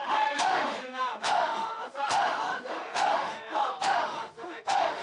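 A crowd of men doing matam, striking their chests with their open hands in unison, seven strikes a little under a second apart, with a shouted mourning chant between the strikes.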